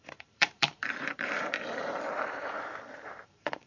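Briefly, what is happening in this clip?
Small plastic toys being handled and set down on a wooden tabletop.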